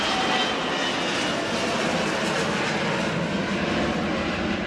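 Bombardier Sentinel R1's twin Rolls-Royce BR710 turbofans at takeoff power as the jet climbs away after lift-off: loud, steady jet noise with a high whine that fades in the first second or two, the sound turning deeper and more rumbling from about three seconds in.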